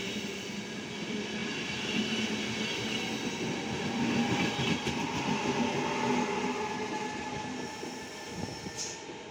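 Trenitalia Intercity coaches rolling past along the platform, a continuous rumble of wheels on rail, with an E.464 electric locomotive at the end of the train. The sound swells to its loudest around the middle and fades near the end as the train draws away.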